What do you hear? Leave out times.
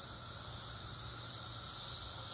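A dense chorus of periodical cicadas buzzing from many insects in the bushes.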